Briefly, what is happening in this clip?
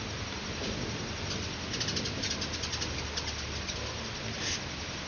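Hummingbirds chittering around the feeders.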